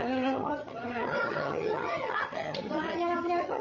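Several people talking over one another in overlapping chatter, with one sharp click just before the end.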